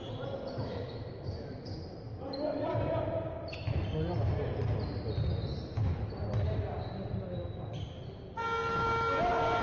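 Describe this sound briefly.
Basketball being dribbled on a wooden gym floor, with sneakers squeaking and players' voices.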